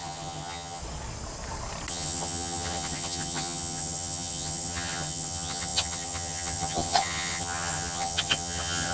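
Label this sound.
insects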